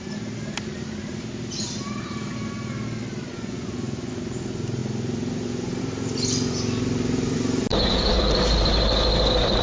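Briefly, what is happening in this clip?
A vehicle engine running on the street.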